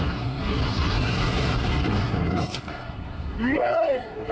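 Freefall wind rushing over a helmet-mounted camera's microphone during a BASE jump, easing off about three seconds in. Just before the end, a short whooping shout from the jumper rises and falls in pitch.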